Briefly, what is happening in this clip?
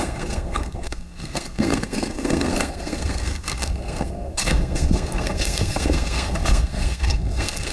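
Scissors cutting plastic packing straps on a cardboard box.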